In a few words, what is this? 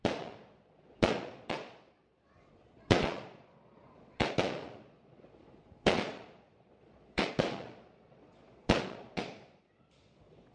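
fireworks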